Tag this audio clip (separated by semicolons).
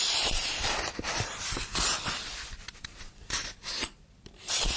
books; turning-pages; turn; turning; flip; page; flick; magazine; ASMR; pages; reading; newspaper; book; read; paper; flipping